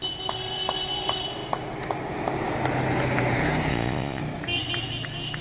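A group of cross-country mountain bikes rushes past on pavement: the noise of tyres and drivetrains builds to a peak about three and a half seconds in and then eases. A low steady hum and light ticks run underneath.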